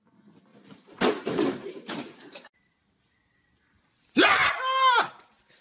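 A few knocks or bangs with some shuffling in the first half. Near the end comes a loud, high-pitched human scream whose pitch rises and falls, the kind of shriek a scare prank draws.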